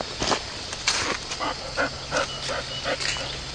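A run of short animal calls, about eight in quick succession, over a faint steady background.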